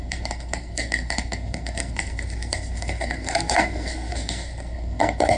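Irregular small clicks and taps from hands handling a small object close to the microphone, with a louder cluster of taps about three seconds in.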